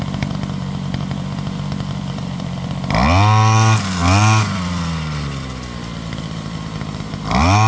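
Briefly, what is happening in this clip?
Small petrol engine of a grass-cutting machine revved in short bursts, each falling back to a steady running note.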